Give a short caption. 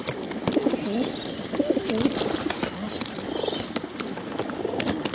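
Pigeons pecking at mixed seed inside a clear plastic bottle: a dense, irregular run of hard taps and rattling grain.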